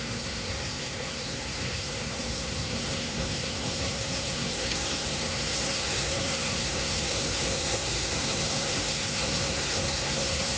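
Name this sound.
steam locomotive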